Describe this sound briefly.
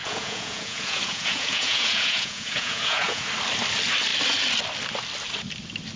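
Split chickpeas (chana dal) deep-frying in hot oil in a large wok, the oil sizzling and bubbling while a metal skimmer stirs through them. The sizzle swells and fades.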